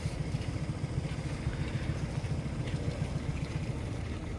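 Heavy diesel engine idling, a steady low rumble with a fast, even pulse.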